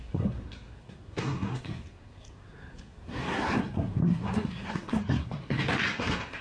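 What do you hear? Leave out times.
Cardboard shoeboxes and their packing being handled: irregular rustling and scraping with several sharp knocks.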